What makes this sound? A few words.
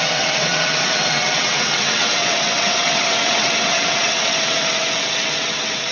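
vacuum cleaner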